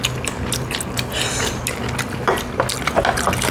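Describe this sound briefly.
Spoons and chopsticks clicking and scraping against bowls and dishes during a meal, in scattered short clicks, over a faint steady low hum.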